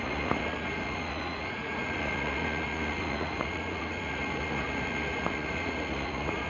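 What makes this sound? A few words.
boat engine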